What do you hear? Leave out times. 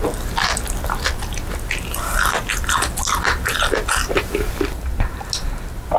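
Close-miked eating of fried chicken: crunchy bites and chewing with many small crackles of the crispy coating.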